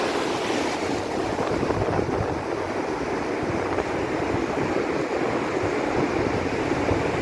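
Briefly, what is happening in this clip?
Pacific surf washing up a sandy beach in shallow, foaming waves: a steady rush of breaking water, with wind buffeting the microphone. The sound shifts abruptly a few times.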